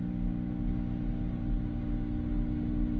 Museum of Contemporary Art, Taipei - in the Museum
Walking in the inside of the Museum, Air conditioning sound
30 September, ~14:00